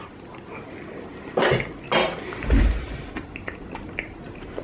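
A metal fork clinking and scraping on a small bowl during eating. There are two loud scrapes just under one and a half seconds in, a dull knock right after, and faint light clicks before and after.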